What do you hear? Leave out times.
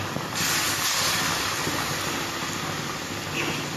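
Banana bondas deep-frying in hot oil: a faint, steady sizzle.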